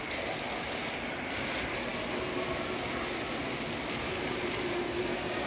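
Steady roar of rushing, churning water in a water slide's splash pool, loud and even throughout.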